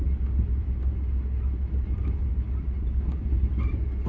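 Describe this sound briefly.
Steady low rumble of a moving regional train heard from inside the passenger car, with a few short clicks now and then.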